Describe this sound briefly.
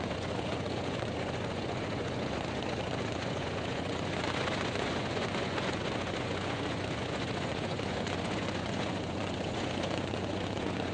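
Harley-Davidson Shovelhead V-twin motorcycle engine running steadily while riding, with wind rushing over the microphone.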